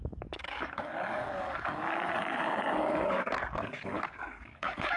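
Skateboard wheels rolling over grooved concrete, growing louder as the board comes closer. About three seconds in come sharp wooden clacks as the tail is snapped down and the board is popped up over a rock, then a few more knocks of the board on the ground.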